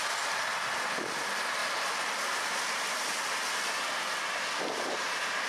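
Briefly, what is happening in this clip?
John Deere 8295R tractor pulling an Amadas SPC-6 stalk puller/chopper through cotton stalks: steady engine and implement noise.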